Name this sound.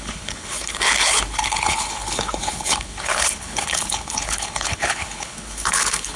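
pop-it toy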